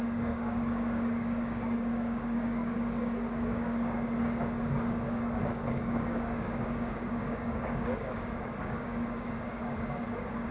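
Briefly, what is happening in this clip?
Running noise heard inside the cabin of the Soekarno-Hatta airport electric train as it rolls along the track: a steady rumble with a strong, unchanging hum underneath.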